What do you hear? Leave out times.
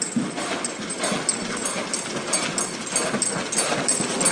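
Arabian horse trotting on loose indoor arena footing.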